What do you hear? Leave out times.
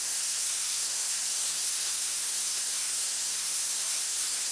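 Nuri (KSLV-II) third-stage 7-tonne-thrust liquid rocket engine, burning kerosene and liquid oxygen, firing at steady state on a test stand during a long-duration hot-fire test. It makes a loud, constant hiss of exhaust noise, strongest in the high range, with no change in pitch or level.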